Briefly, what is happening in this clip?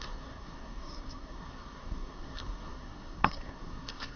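Water splashing and dripping beside a small boat as a smallmouth bass is lifted out by hand, with a few sharp clicks.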